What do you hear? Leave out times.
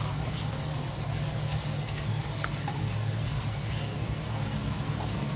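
Water trickling steadily through a shallow stony pool, over a low steady hum.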